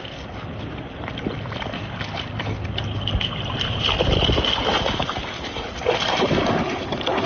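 Dogs wading into a shallow pond, water sloshing and splashing around their legs, louder about halfway through and again near the end.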